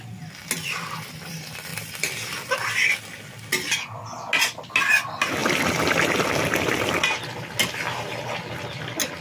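Metal spatula stirring and scraping a thick vegetable-and-fish curry in a metal kadai, with sharp clinks against the pan, loudest about four to five seconds in, over the hiss of the simmering, sizzling curry.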